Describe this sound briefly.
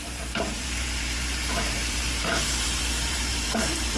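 Onions, sweet peppers and tomatoes sizzling in a stainless steel frying pan while a wooden spoon stirs them.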